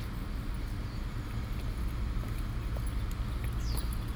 Fuxinggang Station, Beitou - Hot evening
Seat beside the MRT Stations, Sony PCM D50 + Soundman OKM II
台北市 (Taipei City), 中華民國